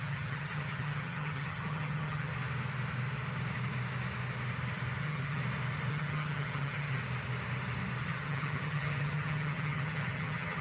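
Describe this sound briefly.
Claas Dominator 58 combine harvester running while harvesting, a steady drone of its engine and threshing machinery that grows slightly louder as the combine comes closer.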